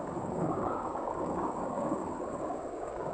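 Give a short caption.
Shallow rocky stream running steadily over and around stones, an even rush of moving water. A steady high-pitched insect chorus sits above it.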